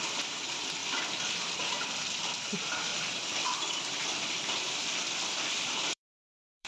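Heavy rain mixed with hail pouring down steadily onto concrete and wet ground, a dense even hiss. The sound cuts out completely for under a second near the end.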